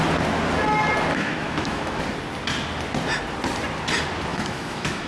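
Footsteps climbing stone steps and then walking on wet pavement, about two steps a second, over a steady hum of city traffic. A brief high tone sounds about a second in.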